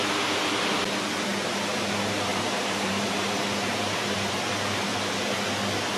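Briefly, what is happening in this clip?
Steady background hiss with a low, even hum underneath, like a running fan or pump; no distinct events stand out.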